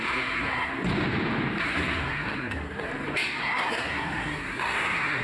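Ice hockey play: skates scraping the ice under a steady background noise, with a heavy thud about a second in and sharper clicks and knocks later from sticks and puck.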